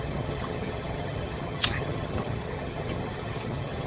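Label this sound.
chewing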